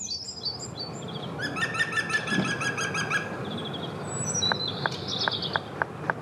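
Songbirds chirping and trilling. Near the end a green woodpecker pecks at its nest hole in a tree trunk: a run of sharp taps, about four a second.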